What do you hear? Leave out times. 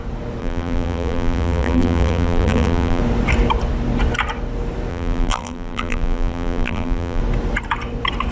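Typing on a computer keyboard: irregular runs of key clicks with short pauses between them, over a steady low hum.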